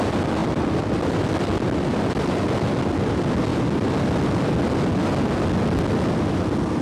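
Royal Enfield Classic 350 motorcycle on the move: steady engine and road noise mixed with wind buffeting the microphone.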